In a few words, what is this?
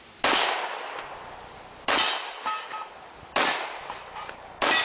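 gunshot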